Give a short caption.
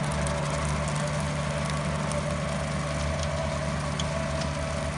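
Tractor engine running steadily as it drives a tractor-mounted rotary mower cutting grass.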